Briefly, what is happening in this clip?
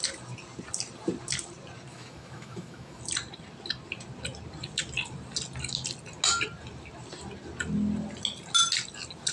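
A man chewing mouthfuls of octopus and rice: soft wet mouth sounds with many short sharp clicks and smacks.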